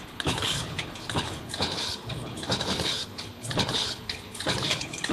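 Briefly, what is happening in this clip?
Metal-stamping press line running, steel strip feeding in as oil filter end plates are punched out: a continuous fast, uneven metallic clatter of strikes and clinking parts.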